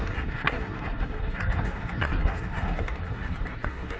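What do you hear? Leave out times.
Wind rumbling on the microphone of an e-mountain bike as it rides, with a steady scatter of clicks and crackles from the tyres rolling over a rough surface.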